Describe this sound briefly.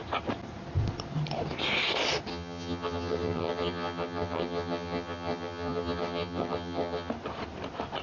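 Close-miked chewing of mouthfuls of japchae rice (glass noodles with beef and vegetables over rice), a steady run of small clicks and smacks of the mouth.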